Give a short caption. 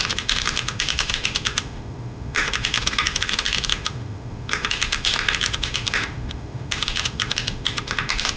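Typing on an Exclusive E6.5 custom mechanical keyboard with tactile Cherry Ergo Clear switches on 52 g springs, a brass plate and GMK keycaps.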